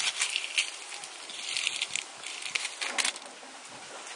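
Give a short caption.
Gloved hands crumbling and dropping potting soil into a metal planter.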